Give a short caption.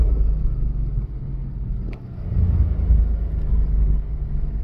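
Car engines and tyre rumble heard from inside a following car on a twisting road: a deep, loud rumble that swells and dips with the throttle through the bends.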